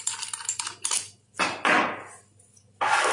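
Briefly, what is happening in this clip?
Small stainless-steel socket-head cap screws being unscrewed from a check valve's bolted cover, giving runs of rapid light metallic ticking and clinking.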